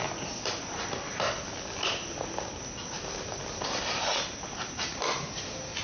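Plastic packaging rustling, with several sharp clicks and a longer rustle about four seconds in, as accessories are pulled out of an action camera's box. A faint steady high-pitched tone runs underneath.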